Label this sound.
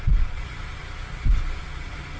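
thumps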